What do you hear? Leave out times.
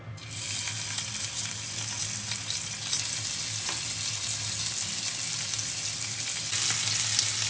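Beef skirt steak sizzling in hot oil in a nonstick frying pan, with the occasional tap of chopsticks turning the pieces.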